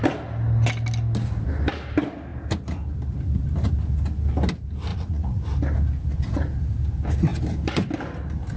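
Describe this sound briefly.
Irregular clicks, knocks and scrapes of hands and a tool working the plastic underbody panel and its fasteners loose beneath a Toyota Prius, over a steady low hum.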